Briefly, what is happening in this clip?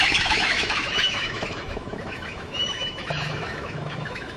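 Australian king parrots calling in the treetops.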